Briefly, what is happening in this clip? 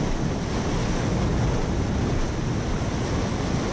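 Surf washing steadily against and over the jetty rocks, with wind buffeting the microphone.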